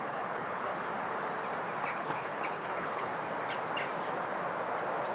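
Steady rushing outdoor background noise with faint, short bird chirps scattered through it.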